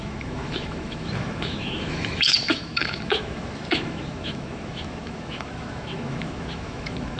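A baby monkey sucking milk from a bottle's rubber nipple, with faint repeated sucking ticks and a cluster of six sharp, much louder smacks or squeaks between about two and three and a half seconds in.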